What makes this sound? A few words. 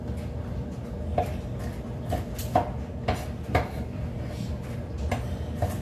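knife chopping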